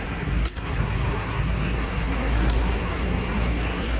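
A steady low background rumble runs under faint, light metallic clinks of camshaft parts being handled on a bare cylinder head. The sound briefly drops out about three-quarters of a second in.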